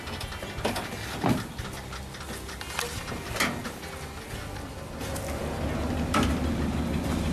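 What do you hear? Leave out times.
A few knocks and clatters.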